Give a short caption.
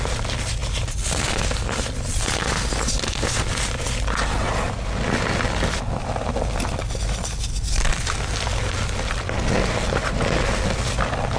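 Reformed cornstarch and gym chalk blocks, mixed with baking soda, crushed and squeezed by bare hands: a steady dry crunching and crackling as chunks break and powder packs, with a few louder sharp cracks.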